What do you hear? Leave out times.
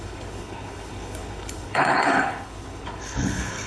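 Grated bottle gourd boiling in a pot of water.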